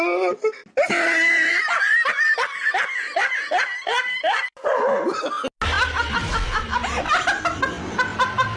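Human laughter in quick, repeated short bursts. About six seconds in it switches to a different laugh, a young woman laughing loudly.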